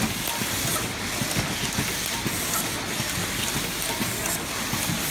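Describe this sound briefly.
Factory floor noise on a power-tool assembly line: a steady hiss of machinery with many small clicks and clatters.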